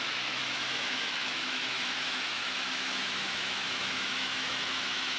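Steady machinery noise of a factory floor: an even hiss with a low, constant hum beneath it.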